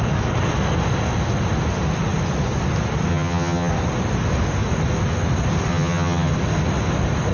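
Steady outdoor ambience in an open field: an even hiss over a low rumble, with no distinct events.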